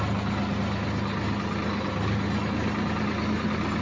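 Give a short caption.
Swaraj 744 tractor's three-cylinder diesel engine running steadily, heard from the driver's seat.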